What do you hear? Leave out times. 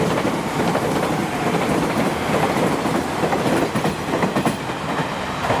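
JR West 381 series electric express train passing close by at speed, its wheels clattering rhythmically over the rail joints.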